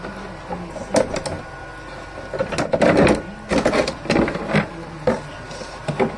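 Handling noise of irregular knocks, taps and rubbing, with a dense cluster of knocks about two and a half to three and a half seconds in.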